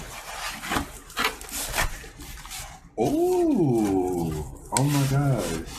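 Cardboard record mailer being pulled open, its flaps scraping and rubbing with a few sharp rips over the first three seconds. Then a man's voice makes two drawn-out wordless sounds, the first rising and falling in pitch, the second held steady.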